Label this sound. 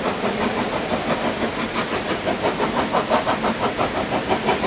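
steam train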